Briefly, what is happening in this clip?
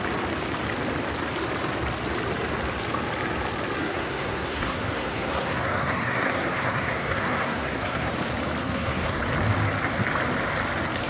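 Fountain jets splashing steadily into the basin.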